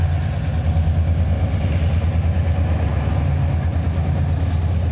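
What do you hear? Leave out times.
Taiwan Railway R154 diesel-electric locomotive hauling a long freight train past at slow speed.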